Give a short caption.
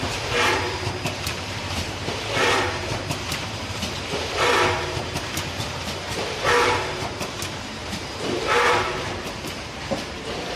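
Automatic candy cartoning machine running.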